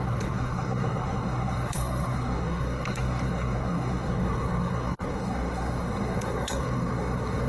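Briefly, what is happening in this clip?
Steady mechanical hum of a running machine, with a few sharp light clicks and taps now and then from hand tools and bicycle parts being handled.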